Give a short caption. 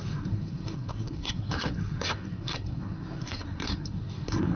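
2024 Topps Heritage baseball cards being handled and shuffled one behind another, the cardstock sliding and rustling, with a few sharp little clicks as card edges tap and snap.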